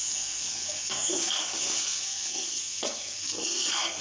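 Diced potatoes and tomatoes sizzling in hot oil in an aluminium pot, with a metal slotted spoon stirring and scraping against the pot a few times.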